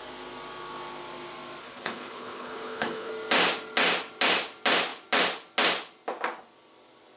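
Hammer striking a homemade pipe-nipple hole punch held on sheet gasket material on a wooden board, testing whether its ground edge cuts. Two light taps come first, then six hard blows at about two a second, then a couple of lighter taps. A steady machine hum in the background stops about halfway through.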